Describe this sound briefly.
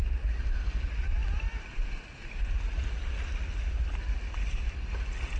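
Wind rumbling on an action camera's microphone, over a faint steady wash of beach ambience: small waves lapping at the shore and distant voices of bathers.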